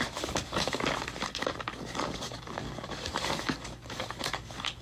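Sheet of paper being folded and creased by hand into a paper airplane: irregular rustling and crinkling with a few sharp crackles as the folds are pressed down.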